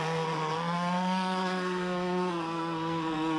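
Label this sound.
RC boat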